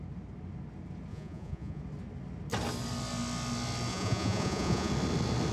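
Walk-in freezer condensing unit running during a pump-down, pulling the suction pressure down toward the low-pressure switch's cut-out. About three seconds in, a loud rushing noise cuts in suddenly and stops just as abruptly about three seconds later.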